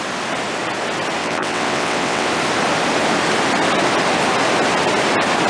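Steady rushing of running water, an even, unbroken roar with no pitch to it.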